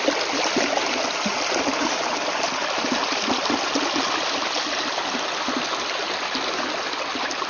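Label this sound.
stream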